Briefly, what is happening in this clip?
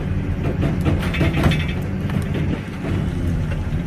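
Fishing boat's engine running steadily with a low hum, overlaid by scattered clicks and taps of tackle as the hairtail rig is handled at the gunwale.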